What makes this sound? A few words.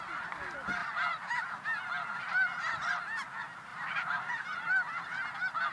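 geese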